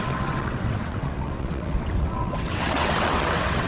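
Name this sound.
cast net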